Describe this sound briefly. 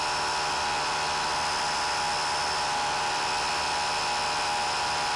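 McGraw 3-gallon, 1/3 HP oil-free pancake air compressor running under load, its pump filling the tank from empty toward 60 PSI.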